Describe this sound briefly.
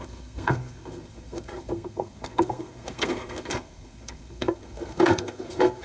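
Small clicks and light scratching of a wire being worked into a terminal on an irrigation controller's terminal strip.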